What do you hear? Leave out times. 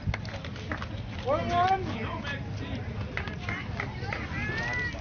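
High-pitched voices shouting across a youth baseball field.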